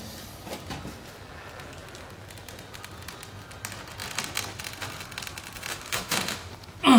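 A knife blade drawn down a metal straightedge, double-cutting through overlapped grasscloth wallpaper: faint scraping with many small clicks and a sharp click at the very start. Near the end a short, loud breathy sound falling in pitch, like a sigh.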